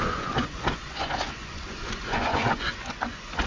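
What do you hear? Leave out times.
Mountain bike descending a muddy, root-covered trail: a steady rumble under a continual clatter of knocks and rattles as the bike hits roots.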